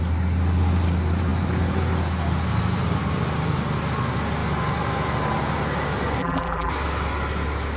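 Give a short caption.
A motor vehicle's engine running close by.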